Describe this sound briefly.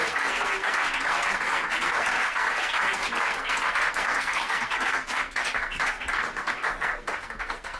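Audience applauding.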